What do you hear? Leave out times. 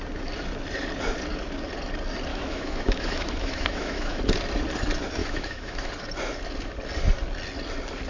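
Off-road vehicle rolling over a rough trail, its body and parts rattling steadily, with a few heavy low thumps from bumps.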